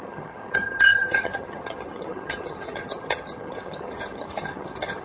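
Metal spoon clinking against the inside of a ceramic cup while stirring sugar into water to dissolve it: a run of irregular taps, with one louder, ringing clink about half a second in.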